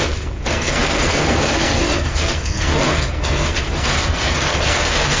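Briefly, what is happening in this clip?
Plastic shopping bag crinkling and rustling as it is handled, along with cloth rustling as garments are moved, in a run of irregular crackles.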